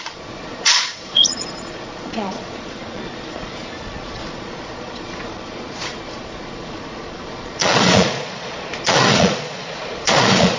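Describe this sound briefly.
AK-pattern rifle fired in single shots.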